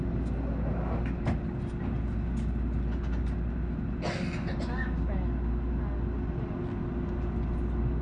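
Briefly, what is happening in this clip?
H6 subway train moving out of a station and into the tunnel.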